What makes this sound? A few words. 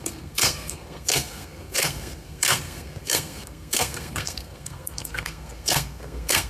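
slime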